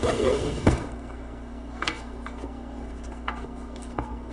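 Plastic tire levers working a fat bike tire's bead off the rim. There is a sharp click and a squeaky rubber-on-rim rubbing in the first second, then a few scattered light clicks.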